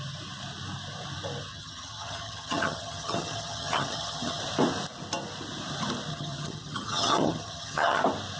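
A metal spatula stirring and scraping chopped elephant foot yam leaves around a metal pan, in short strokes that begin about two and a half seconds in and are loudest near the end, over a steady hiss.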